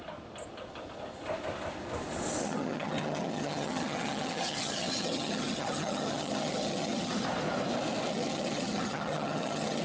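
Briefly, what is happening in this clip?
Steam-hauled passenger train passing close beneath.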